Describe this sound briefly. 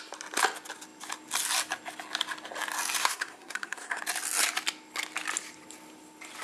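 A plastic blister pack crinkling and crackling as it is pried open by hand, and its cardboard backing tearing, in irregular bursts of rustles and rips. A faint steady hum runs underneath.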